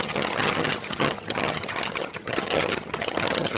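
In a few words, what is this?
plastic bag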